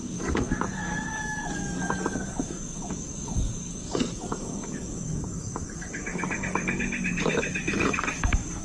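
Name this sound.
rooster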